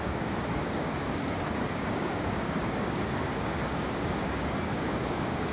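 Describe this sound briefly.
Steady rush of whitewater rapids at a river falls, heard close.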